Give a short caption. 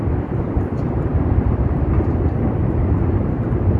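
Steady low rumble of distant city traffic, with a few faint light clicks scattered through it.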